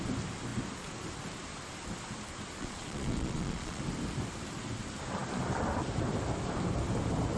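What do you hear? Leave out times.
Thunderstorm: steady heavy rain with low rolling thunder that swells several times.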